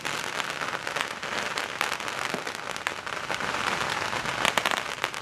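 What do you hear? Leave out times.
Masses of firecrackers exploding on the street in a dense, continuous crackle of rapid bangs, with a few louder single bangs standing out.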